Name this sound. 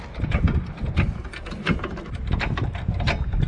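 wheel nuts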